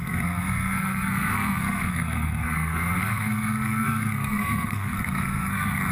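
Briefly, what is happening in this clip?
Snowmobile engine running under way, heard up close from the sled itself, its pitch rising and falling again and again with the throttle.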